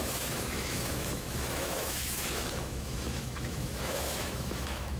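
Handling noise of a phone rubbing against a nylon puffer jacket: soft rustling swells about every two seconds over a steady low hum.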